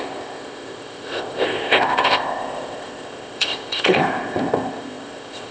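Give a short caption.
Handling noise from a smartphone camera being moved about close to the equipment's inner surfaces: a handful of sharp knocks.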